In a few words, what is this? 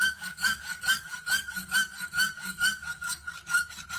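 hacksaw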